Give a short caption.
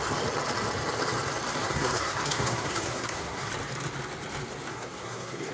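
Chemoplast 20-volt electric O gauge tinplate steam locomotive running on tinplate track, its electric motor and gears whirring with the wheels rattling over the rails.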